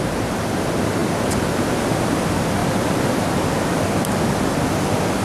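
Steady rushing of a mountain headwater stream, with two faint short clicks about a second and a half and four seconds in.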